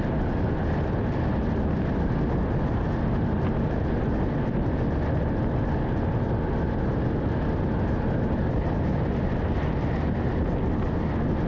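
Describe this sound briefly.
2017 Honda VFR1200X motorcycle cruising at steady highway speed. Loud, even wind rush over the microphone with the engine's steady drone underneath, unchanging throughout.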